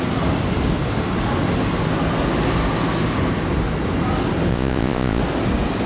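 Keikyu electric commuter train running past a station platform: a steady, loud rumble of wheels on rail and running gear.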